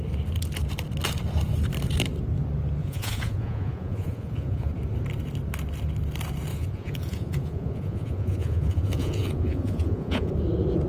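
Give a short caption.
Dry, withered succulent leaves crackling, snapping and tearing as they are stripped off by hand, in many irregular small clicks and rustles over a low steady hum.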